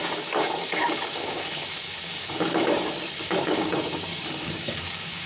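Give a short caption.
Tomatoes and spiced masala sizzling in a non-stick pan while a spatula stirs them, with a few short scraping strokes against the pan.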